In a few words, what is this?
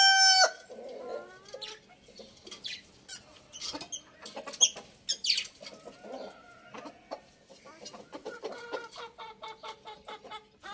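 rooster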